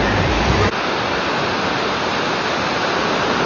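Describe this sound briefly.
Steady wash of sea surf on the beach.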